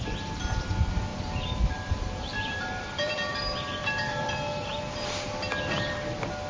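Wind chimes ringing: several clear tones of different pitches ring out and overlap, thickest from about three seconds in.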